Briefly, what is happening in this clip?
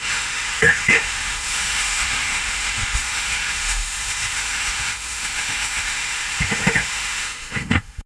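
Grated beetroot cooking in a stainless-steel pot: a few light scattered taps.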